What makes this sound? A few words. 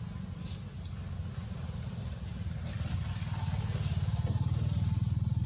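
engine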